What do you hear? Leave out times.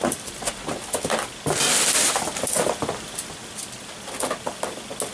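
Irregular soft taps and thumps of a kitten's paws on a carpeted floor as it pounces and leaps at a feather wand toy.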